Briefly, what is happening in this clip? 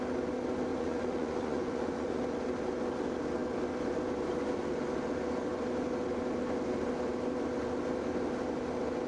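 Engine and road noise of a moving vehicle heard from inside it.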